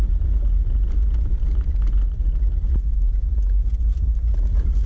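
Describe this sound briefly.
Jeep Wrangler JK driving on a dirt track: a steady low rumble of engine and tyres heard from inside the cabin, with a few light knocks and rattles.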